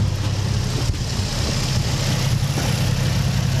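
Nissan 350Z's VQ35DE V6 engine idling steadily at an even pitch.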